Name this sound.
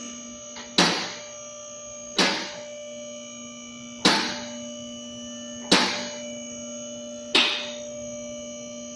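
car lift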